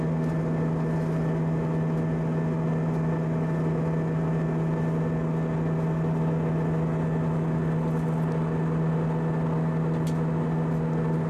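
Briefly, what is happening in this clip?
Airbus A320-232 cabin in flight: the steady drone of its IAE V2500 turbofan engines, with a strong low hum and several fainter steady tones over an even rush of noise.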